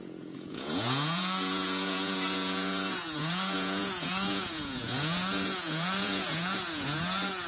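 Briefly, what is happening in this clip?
Chainsaw revving up and down in repeated bursts while cutting in the crown of a tall coconut palm.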